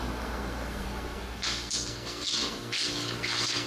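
Footsteps in flip-flops on a concrete floor: a string of sharp slaps about half a second apart, starting a little under two seconds in, over a low steady hum.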